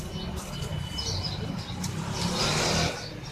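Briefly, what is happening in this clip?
Small birds chirping repeatedly in the background over a low steady rumble.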